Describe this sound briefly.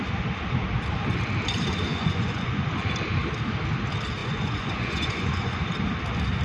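Steady room-noise hiss of a large indoor hall.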